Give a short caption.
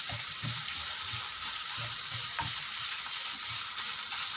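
Minced meat and chopped onion sizzling in oil in a frying pan, with a steady hiss, stirred with a wooden spoon that scrapes and taps against the pan over and over.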